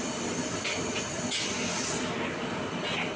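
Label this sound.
noise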